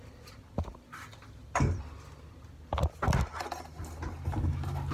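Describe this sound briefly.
Scattered knocks and clicks of things being handled in a small room.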